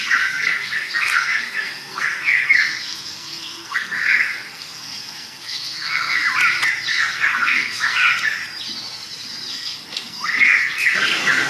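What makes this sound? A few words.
birds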